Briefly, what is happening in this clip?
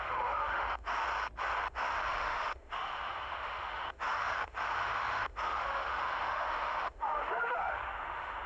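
Shortwave receiver's speaker giving steady static on the 3 MHz band.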